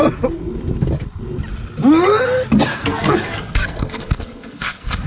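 A man's drawn-out wordless groan of disgust, its pitch rising then falling, over scattered knocks of handling in an aluminium boat. It is a reaction to tasting crab-flavoured ice water from a kill esky.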